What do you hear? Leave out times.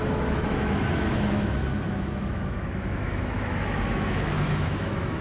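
Tractor diesel engines running as a tractor drives past close by: a steady low engine drone that rises and falls a little in pitch.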